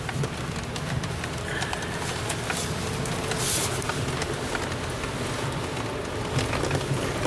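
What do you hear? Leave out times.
Truck engine running steadily, heard from inside the cab, as it drives through snow and mud on chained tyres, with scattered clicks and patter of mud and slush hitting the body and windshield.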